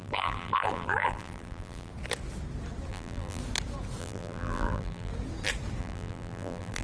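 Miniature Pinscher puppy barking three times in quick succession, high and sharp. A few short, sharp sounds follow at intervals of a second or more.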